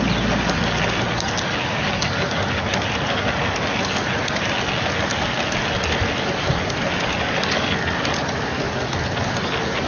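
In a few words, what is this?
model train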